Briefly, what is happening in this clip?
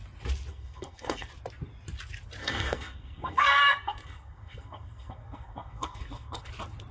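Silkie chickens clucking, with three louder short calls spread through, over faint rustling and ticking of plastic bird netting being handled.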